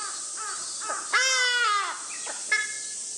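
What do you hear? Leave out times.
Hadada ibis calling loudly.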